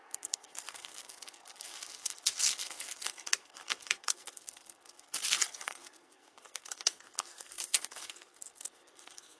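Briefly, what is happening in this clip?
Plastic packaging on stationery being torn open and crinkled by hand: irregular rustling and crackling with short louder tearing sounds.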